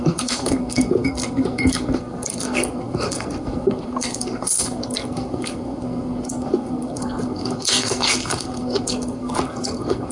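A person chewing and biting boiled pork hock and vegetables close to the microphone, with irregular small crunches and clicks. A couple of louder crunches come about four and a half and seven and a half seconds in.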